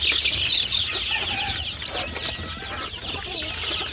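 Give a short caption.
A large brood of young desi chicks cheeping continuously, many short high peeps overlapping.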